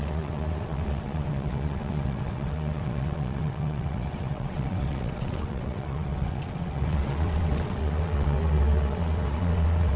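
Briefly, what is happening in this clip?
Scania L94UB bus's nine-litre five-cylinder diesel engine running under way, heard from inside the saloon.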